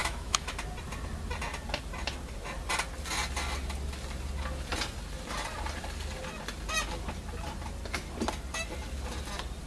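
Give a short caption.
Chickens clucking, with irregular clicks and knocks from a pedal-powered garden tractor as it pulls a small plough through the soil. There is a steady low rumble underneath.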